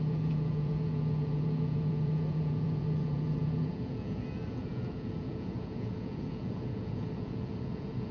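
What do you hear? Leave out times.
Steady cabin noise aboard an Airbus A320neo on the ground.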